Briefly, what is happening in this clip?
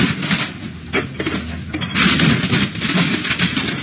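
Hydraulic excavator's grapple crushing and tearing a helicopter's metal airframe: repeated crunching, scraping and clanking of metal over the steady drone of the excavator's diesel engine.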